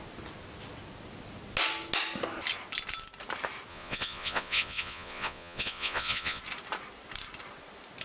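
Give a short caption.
Click-type torque wrench ratcheting on cylinder head bolts: repeated bursts of fast ratchet clicks as the handle swings back between pulls, with a few sharper single clicks among them. This is the head bolts being tightened to their torque spec.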